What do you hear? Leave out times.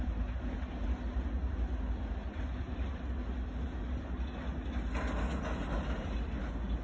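Freight cars (tank cars and hoppers) rolling past on the rails in a steady rumbling clatter of wheels on track.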